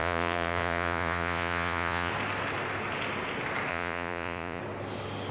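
Audience applause in the ice rink's hall, fading out gradually, over a steady low hum.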